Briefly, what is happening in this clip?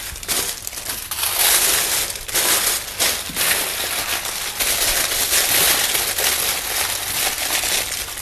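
Aluminium foil crinkling and crumpling as hands fold it around a wrapped leg of lamb, a continuous rustle with short pauses.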